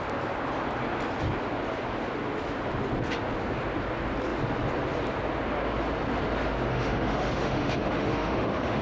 Soundscapes > Urban
Old recording, made probably with phone, during my 2015 January work commute. Part 6: My train This is the moment when my train arrives. You can hear it comming and some loud PA.
train, public